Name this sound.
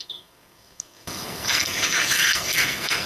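handling noise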